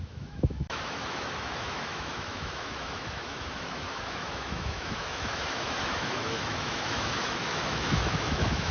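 Hurricane rain and wind: an even, heavy downpour hiss that starts abruptly about half a second in, with wind gusts buffeting the microphone at the very start and again near the end.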